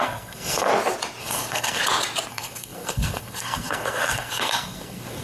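Paperboard ink-bottle boxes being opened by hand: irregular crisp crackles and snaps as flaps are pulled and the packaging is worked loose. A short low thump about three seconds in fits a glass ink bottle being set on the desk.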